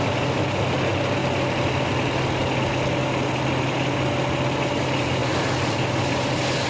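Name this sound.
fire engine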